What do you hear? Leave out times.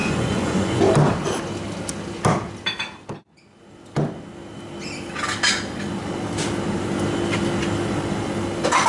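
Knife and fish pieces knocking and scraping on a plastic cutting board while a fish is filleted, with a few sharp knocks, over a steady kitchen hum. The sound cuts out suddenly several times.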